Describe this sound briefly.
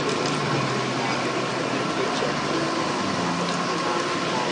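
A Rolls-Royce turbofan jet engine running on an outdoor test stand: a steady, loud roar with a thin, steady whine in it.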